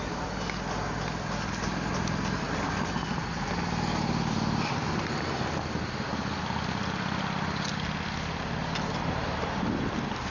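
Steady low hum and rush of road traffic, a little louder around the middle.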